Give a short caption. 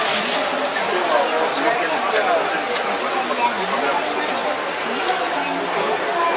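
Steady chatter of many people talking at once in a large, crowded hall, with no single voice standing out.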